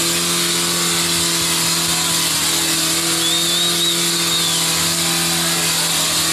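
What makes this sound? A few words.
car engine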